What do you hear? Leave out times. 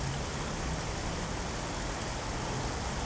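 Steady rushing outdoor noise with a low rumble underneath that swells and fades now and then.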